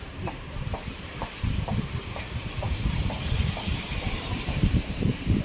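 Steady hiss of traffic on wet roads, with a faint ticking about twice a second. From about two seconds in, uneven low rumbling gusts come in, like wind on the microphone.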